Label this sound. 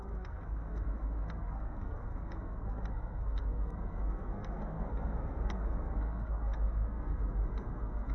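car traffic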